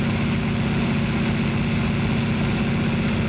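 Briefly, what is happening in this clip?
De Havilland Canada Beaver floatplane in cruise flight: its Pratt & Whitney R-985 radial engine and propeller running with a steady drone, with air rushing past.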